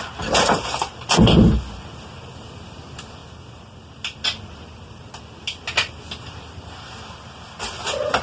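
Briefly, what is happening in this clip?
A clear plastic parts bag crinkling as small parts are handled on a workbench, in several bursts.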